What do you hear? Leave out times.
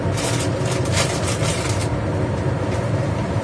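Steady hum of a kitchen range-hood fan running over the stove.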